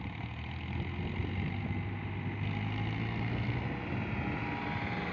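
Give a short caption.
Diesel tractor engine, a Farmtrac Champion, running steadily under load as it pulls a tillage implement across the field.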